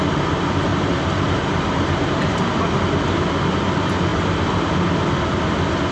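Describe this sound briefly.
A ship's engine machinery running with a steady low drone, heard out on the open deck.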